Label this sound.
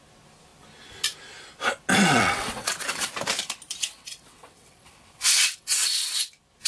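tapping and aerosol spray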